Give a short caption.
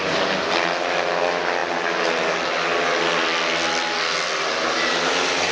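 Four speedway motorcycles racing, their 500cc single-cylinder methanol engines at full throttle.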